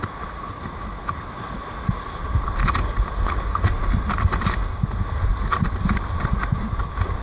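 Rushing whitewater of a large river rapid around a kayak, with irregular splashes and knocks of paddle strokes and waves hitting the boat, more frequent from about two and a half seconds in.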